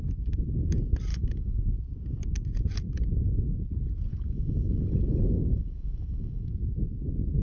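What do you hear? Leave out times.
Wading through shallow sea water: a steady low sloshing of legs pushing through the water in uneven surges.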